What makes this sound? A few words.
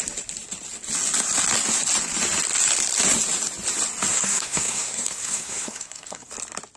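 plastic packaging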